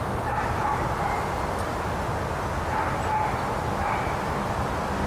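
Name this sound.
animal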